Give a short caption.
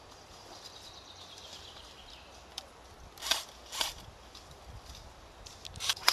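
Airsoft guns firing.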